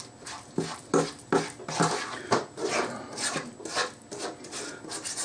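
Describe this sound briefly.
Slotted plastic spatula stirring and scraping a stiff paste of flour and curry powder in oil around a saucepan: faint, irregular scrapes and taps.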